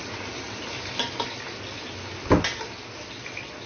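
Meat sautéing with onion and garlic in a stainless steel pot, sizzling steadily while a metal spoon stirs it. The spoon clinks against the pot a few times, with the loudest, heavier knock about two and a half seconds in.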